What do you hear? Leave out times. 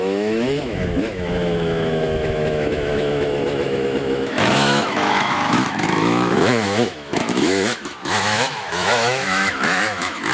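Dirt bike engine revving up and down over and over as it is ridden over a rough woods trail.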